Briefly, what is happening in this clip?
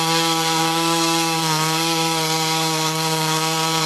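A Baumr-AG SX82 82cc two-stroke clone chainsaw runs at full throttle as a 36-inch full-chisel bar cuts through a large green hardwood log. The engine note holds steady under load and dips briefly a couple of times.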